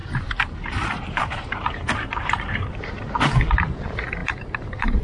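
Irregular light clicks, taps and scrapes of crabs and a crab trap being handled, hard shells and claws knocking against each other and the trap.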